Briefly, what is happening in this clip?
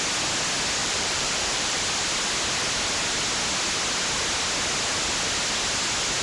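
Loud, steady static hiss: an even white noise that cuts in abruptly and holds unchanged.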